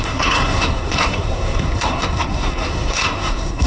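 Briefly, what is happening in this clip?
Scattered metallic clinks and light rattles, about six sharp ones, from handling the heat pump's wire condenser fan grille and fan motor while the motor wires are fed through into the outdoor unit, over low handling rumble.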